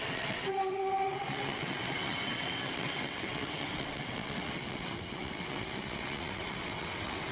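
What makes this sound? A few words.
bus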